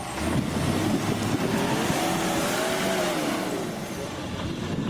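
Off-road 4x4 engine revving hard under load, its pitch rising to a peak about three seconds in and then falling, while the tyres spin and scrabble on loose dirt and stones on a steep climb.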